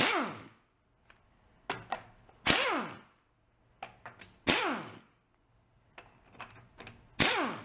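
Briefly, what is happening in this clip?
Hammer blows on a hand impact driver set on the cylinder head bolts of a small engine, trying to break them loose.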